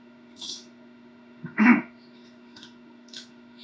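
Crunching and chewing a Doritos tortilla chip: a few short crisp crunches and mouth noises, the loudest about two seconds in, over a faint steady hum.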